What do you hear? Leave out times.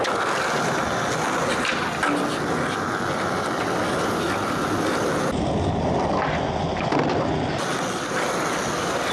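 Skateboard wheels rolling on smooth concrete, a steady rolling noise.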